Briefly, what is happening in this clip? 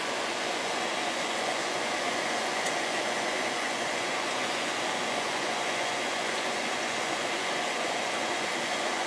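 Food frying in oil in a nonstick pan, a steady sizzle throughout.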